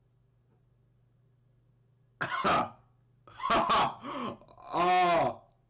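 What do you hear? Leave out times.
A low steady hum.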